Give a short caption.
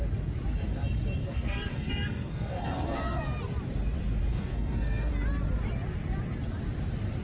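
Outdoor crowd and traffic ambience.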